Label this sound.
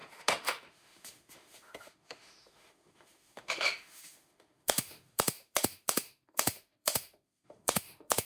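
nail gun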